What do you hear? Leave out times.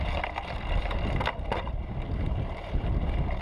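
Mountain bike rolling along a dirt trail, heard from a camera on the seat post: steady rumble of wind buffeting the microphone and tyres on the ground, with constant small rattles and knocks from the bike over the bumps.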